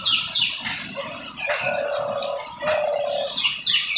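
Birds calling: a series of quick falling chirps, about four a second, at the start and again near the end, with two longer, lower held notes in the middle.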